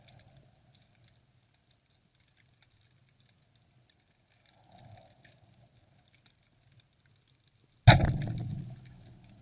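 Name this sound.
speargun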